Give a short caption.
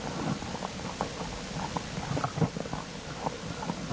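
Black bear cubs making their nursing hum, a continuous rapid, purring rumble with soft clicks and rustling mixed in.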